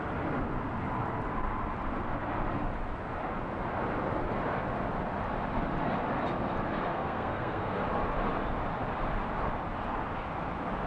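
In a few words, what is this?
jet airliner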